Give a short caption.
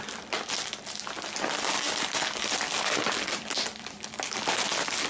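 Thin black plastic bag crinkling and crackling as it is held and slit open with a knife, in irregular crackles.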